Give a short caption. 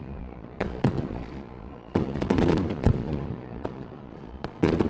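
Fireworks going off.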